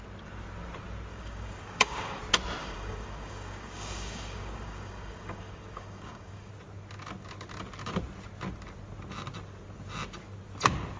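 Scattered sharp plastic clicks and knocks as hands handle car interior trim and wiring connectors, over a low steady hum; the loudest knock comes near the end.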